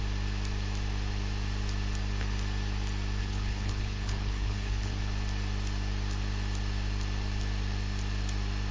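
Steady electrical hum and hiss, with faint light ticks of a knife slicing strawberries on a plastic cutting board, about two to three a second, stopping shortly before the end.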